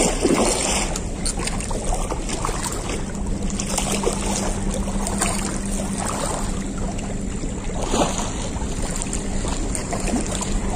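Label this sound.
fishing reel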